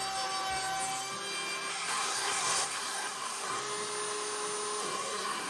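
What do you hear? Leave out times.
Table-mounted wood router running with a roundover bit, cutting the edges of 4x4 pressure-treated wooden blocks: a steady high whine that sags a little in pitch as the bit bites into the wood.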